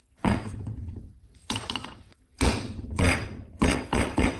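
Marble pestle pounding a dry oak gall in a marble mortar: about eight sharp knocks, about a second apart at first and coming faster near the end.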